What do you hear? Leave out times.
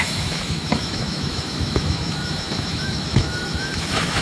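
Night insects calling.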